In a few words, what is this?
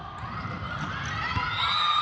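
volleyball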